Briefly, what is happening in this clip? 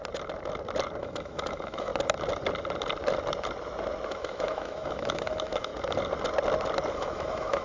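Mountain bike riding fast down a dirt trail, heard through a handlebar-mounted camera: a steady rush of tyres on dirt and wind, with constant rattling and small knocks from the bumps.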